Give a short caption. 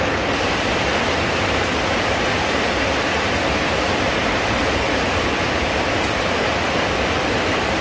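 Rain falling steadily: a constant, even hiss.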